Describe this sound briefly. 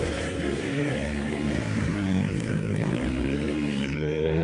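Off-road dirt bike engines revving on a dirt enduro track, their pitch rising and falling again and again as riders work the throttle through the course.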